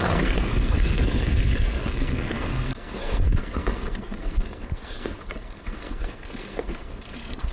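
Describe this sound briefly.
Mountain bike rolling over dirt and rock singletrack.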